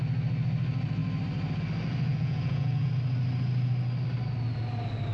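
Class 68 diesel locomotive 68022's Caterpillar V16 engine running as the locomotive passes slowly, a loud, steady deep drone. A faint high whine above it drops in pitch near the end.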